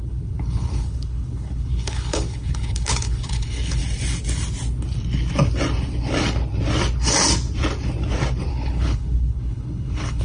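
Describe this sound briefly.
Biting and chewing mouthfuls of powdery freezer frost (humidifier freezer frost) from a metal spoon: irregular crisp crunches.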